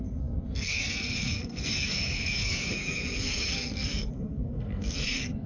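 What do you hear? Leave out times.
Small spinning reel, a Daihan Shinobi 1000, being cranked in about six short bursts of whirring that start and stop abruptly.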